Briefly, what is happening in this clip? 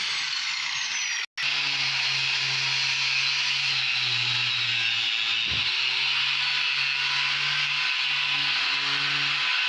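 Handheld electric disc sander running steadily, its round sanding pad rubbing over the wooden door frame.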